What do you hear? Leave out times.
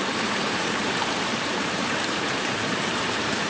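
Stream water rushing and splashing as it pours over a slatted bamboo fish trap, a steady even rush.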